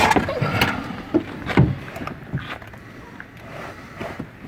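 Scattered light knocks and clicks of plastic under-hood parts being handled on a pickup truck, with one sharper knock about two seconds in.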